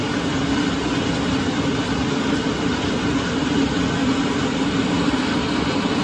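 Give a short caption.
Steady mechanical hum with a hiss, at an even level with no sudden sounds.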